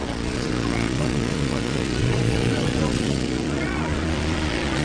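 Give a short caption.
Car show ambience.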